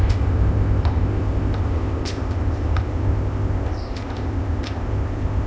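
A few faint, scattered metal clicks from a torque wrench being worked on the rocker-arm bolts of a Cat 3406B cylinder head, over a steady low hum.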